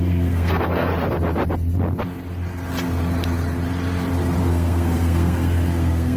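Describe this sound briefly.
Small boat's motor running steadily at low speed, a constant hum.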